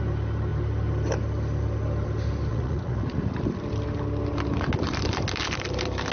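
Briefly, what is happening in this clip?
Tractor engine running steadily while its hydraulic wedge cutter is forced into a eucalyptus root.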